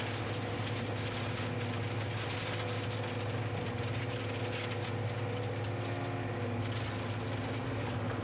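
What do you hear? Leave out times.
Skid steer engine running steadily while its Sweepster hopper broom turns and sweeps gravel, with irregular clicks and crunches of stones over the engine note. The engine's pitch shifts slightly now and then.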